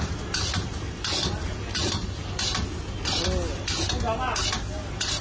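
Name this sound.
wok stirring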